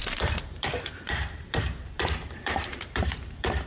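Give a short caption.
Hatchet chopping into a green tan oak blank on a chopping block, scoring and hewing it: a few spaced strikes.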